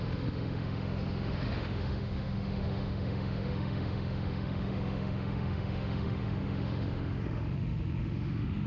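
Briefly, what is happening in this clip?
2007 Harley-Davidson Sportster 883 Custom's air-cooled V-twin running steadily at cruising speed, heard from the rider's helmet with wind rushing over the microphone.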